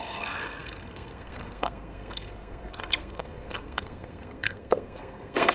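A string of small crunches and clicks, as of a small child chewing something crunchy, with a denser flurry of crunches near the end.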